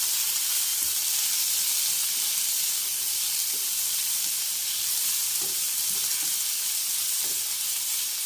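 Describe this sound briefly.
Sliced green capsicum and onions sizzling in hot oil in a non-stick frying pan, stirred now and then with a spatula that scrapes the pan.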